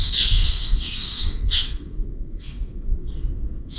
Giassico GO, Italia - Casa Riz
FVG, Italia, 5 April 2013, 18:57